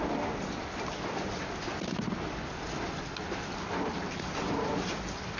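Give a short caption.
Screwdriver and screw clicking against the hard plastic under-seat storage tub of a scooter as the screw is backed out and taken out by hand.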